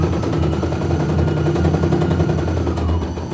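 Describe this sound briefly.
CNY E900 computerized embroidery machine stitching: a fast, even rattle of needle strokes over the motor's whine.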